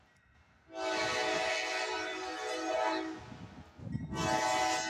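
Kansas City Southern diesel locomotive's air horn sounding for a grade crossing: a long multi-tone blast starting about a second in, a short break, then another blast starting near the end. The locomotive's low rumble is heard in the break.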